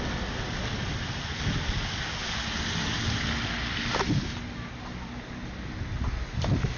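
Loud steady rushing outdoor noise with a low rumble, broken by sharp knocks from the handheld phone being moved, about four and six and a half seconds in.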